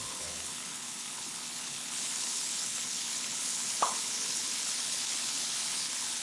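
Marinated beef slices sizzling steadily on an electric indoor grill, with a single sharp metal clink of tongs about three and a half seconds in.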